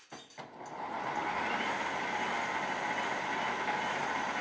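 Warp 9 series-wound DC electric motor of a Farmall M hybrid conversion spinning up under throttle in neutral, with no load. It comes up over about the first second to a loud, steady whir, with a little hunting in speed as the speed controller switches current on and off trying to hold RPM.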